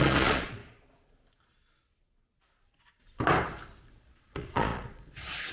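Motorcycle engine crankcase being handled and turned upside down on a workbench: a heavy scrape at the start, then, after a pause, two knocks against the bench and its wooden support blocks and a sliding scrape.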